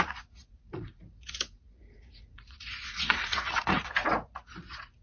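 The cover of a paperback picture book being opened and smoothed flat by hand: soft paper rustling in short bursts, with a longer stretch of rustling about two and a half seconds in.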